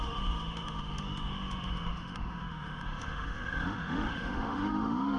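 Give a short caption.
Motocross bike engine heard from on board, its revs rising and falling.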